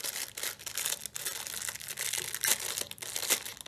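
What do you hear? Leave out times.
Packaging of a string of fairy lights crinkling as it is handled, an irregular run of small crackles and rustles.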